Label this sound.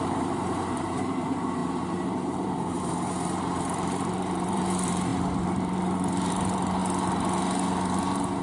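tractor engine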